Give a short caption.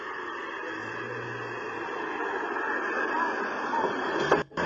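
Steady hiss from the low-quality microphone of a home surveillance camera.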